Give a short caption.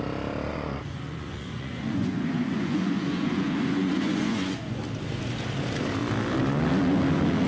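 Enduro dirt bike engines revving hard through the gears, pitch climbing and dropping again and again as several bikes accelerate and pass.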